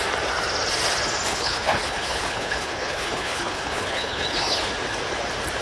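Steady rushing of a nearby creek, with a couple of faint high bird calls and a soft tap about two seconds in.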